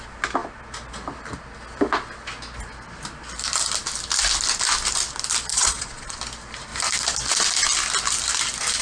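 A few light clicks, then the plastic wrapper of a hockey card pack torn open and crumpled by hand, in two spells of loud crinkling about three and a half and seven seconds in.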